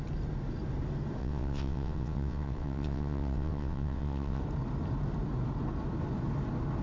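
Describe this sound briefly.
A car driving at road speed: a steady rumble of engine and tyre noise.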